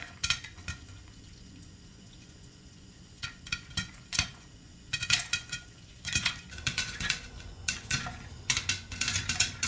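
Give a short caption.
Popcorn kernels popping inside a closed pressure cooker.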